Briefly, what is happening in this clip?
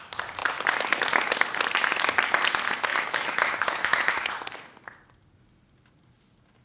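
A small audience applauding.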